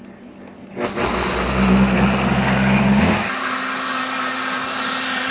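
Countertop blender starting up about half a second in and blending kimchi and ketchup into a thick purée. The motor runs low and laboured at first, then about halfway through shifts to a higher, steady whine.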